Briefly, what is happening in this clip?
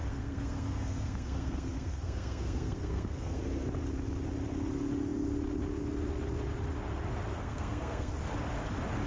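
Motorcycle engine running at road speed under a steady rush of wind.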